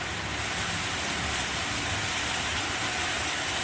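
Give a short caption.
Heavy rain falling steadily on banana plants: an even, unbroken hiss that neither builds nor eases.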